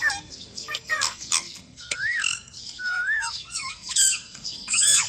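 Rose-ringed parakeet calling: a rapid string of short squawks and chirps, many rising and falling in pitch, with the loudest harsh squawks about four and five seconds in.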